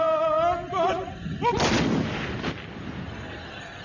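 A long, held shouted call from the charging horsemen. About two seconds in comes a single loud volley as the troupe fires its black-powder moukahla muskets together, followed by about a second of rumbling echo that fades.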